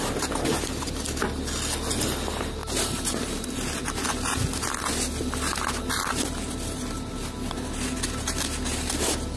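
Carving knife paring small shavings from a hand-held wooden figure: quiet, irregular scraping cuts and little clicks, with a few sharper cuts about two-thirds of the way through.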